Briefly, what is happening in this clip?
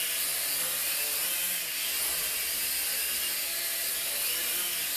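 J Perkins Twister toy quadcopter's four small electric motors and propellers whirring in flight, a steady high-pitched buzz whose pitch wavers slightly as the throttle changes.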